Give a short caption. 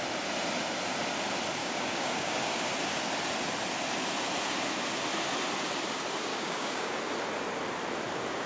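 Heavy winter storm surf: waves breaking and whitewater churning, a steady wash of water noise with no let-up.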